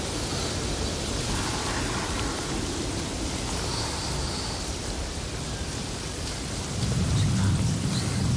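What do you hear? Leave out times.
A steady rushing noise that swells slowly.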